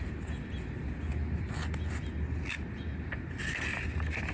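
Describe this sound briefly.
Thin paper catalogue pages being handled and turned.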